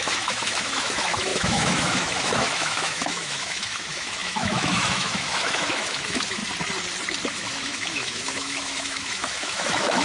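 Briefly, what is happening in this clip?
Wet mud sloshing and splashing as elephants wallow and move in a mud bath, with irregular surges and a few sharp little clicks.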